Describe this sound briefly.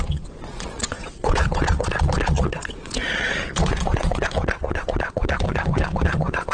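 Loud, rhythmic voice-like mouth sounds, close to beatboxing, over a steady deep low end.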